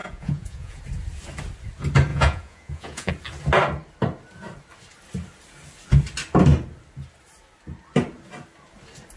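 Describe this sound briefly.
A steel tyre lever knocking and scraping against a steel tractor wheel rim as the rear tyre's bead is levered over the rim edge.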